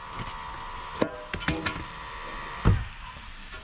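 Thin metal baking trays knocking against a wooden table as hot sourdough loaves are tipped out of them: a few scattered knocks, the loudest thud nearly three seconds in.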